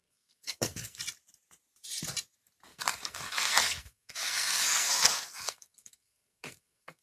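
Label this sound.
handling noise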